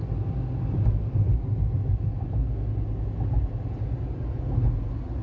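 Steady low rumble of a moving car heard from inside the cabin: engine and tyre noise while driving along the road.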